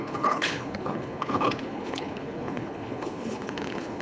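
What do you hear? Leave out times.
Light clicks and scrapes of metal parts being handled as an aftermarket harmonic balancer is pushed onto an LS engine's crank snout by hand.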